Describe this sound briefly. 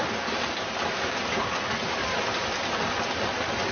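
Heavy wind-driven hail pelting the house and yard: a steady dense rush of noise packed with countless sharp ticks of hailstones striking.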